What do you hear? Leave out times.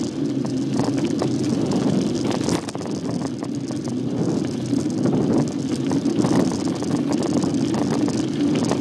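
Bicycle ridden over a rough dirt trail: a steady rumble of tyres and ride noise with frequent small rattles and knocks from the bumpy ground.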